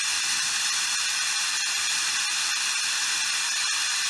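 Acetone-enriched oxyhydrogen (HHO) micro torch flame burning with a steady, even hiss, with thin high steady tones running under it.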